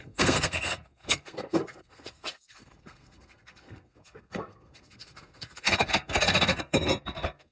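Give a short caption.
Work on a car's bare front wheel hub and steering knuckle during a wheel bearing removal: scattered clicks and three bursts of rapid rattling and scraping.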